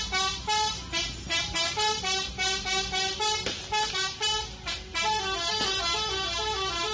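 Telolet horn, a multi-note vehicle horn, playing a quick tune of short notes that step up and down and repeat, over the steady low rumble of vehicles.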